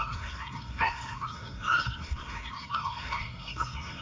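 Young chickens cheeping: a string of short, high-pitched calls, several a second, some dropping or rising in pitch.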